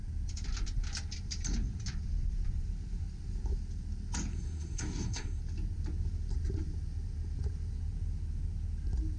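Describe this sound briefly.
Metal clicks and clunks from the truck's utility-body storage compartments being handled, over a steady low rumble.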